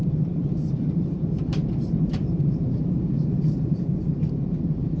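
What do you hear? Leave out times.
Steady low rumble inside the cabin of an Airbus A330-300 in flight: engine and airflow noise heard from a window seat.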